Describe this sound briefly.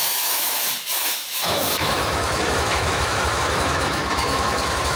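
Irregular metal knocks and scrapes of tool work on a brake caliper.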